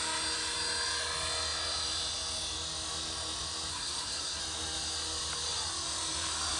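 Electric 450-size RC scale helicopter with an Airwolf body hovering and flying low: a steady whine from the motor and the whir of the spinning rotors.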